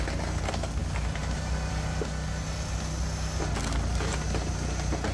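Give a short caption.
Firewood processor's 22-horsepower Honda engine running steadily while the hydraulic ram forces a log through the splitting wedge; the wood cracks and splinters, and split pieces clatter onto the conveyor in scattered knocks.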